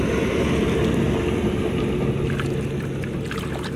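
Hands sloshing and squelching through shallow muddy water, groping in the mud for a hidden fish, with a few short splashes in the second half. A steady low rumble and hum runs underneath.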